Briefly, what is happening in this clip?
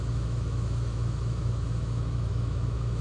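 Steady low machine hum, unchanged throughout.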